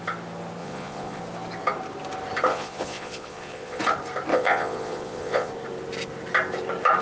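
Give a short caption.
Irregular metal clicks and knocks of a wrench-type O2 sensor remover tool being fitted and worked on a truck's upstream oxygen sensor, over a faint steady hum.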